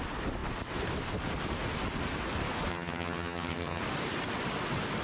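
Steady, loud rush of whitewater rapids churning close around a kayak as it paddles up into the current.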